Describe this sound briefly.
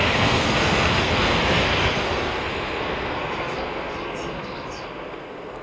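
Shinkansen bullet trains passing at speed.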